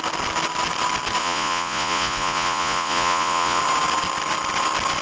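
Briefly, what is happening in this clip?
Honda CB500 parallel-twin race bike engine heard from onboard at racing revs.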